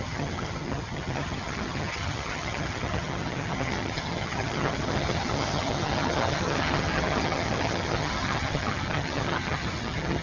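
Rough, storm-driven surf breaking and washing up a beach, mixed with strong wind buffeting the microphone.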